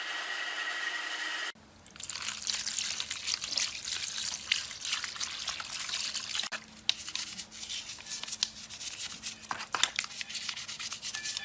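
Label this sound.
parts washing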